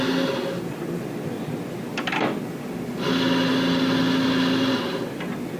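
Espresso coffee grinder motor running in two bursts: the first cuts off about half a second in, the second runs for about two seconds after the middle. A few sharp clicks come between the bursts.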